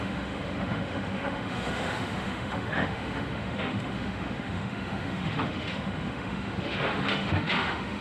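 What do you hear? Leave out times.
Diesel engines of an excavator and dump trucks running steadily.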